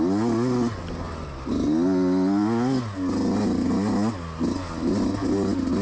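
Yamaha YZ125X two-stroke dirt bike engine revving up and down, the pitch rising and falling several times as the throttle is worked, with a short drop in level a little past a second in, as the bike climbs a short uphill.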